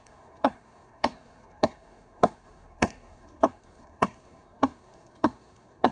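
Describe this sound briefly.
Hatchet chopping into a fallen tree.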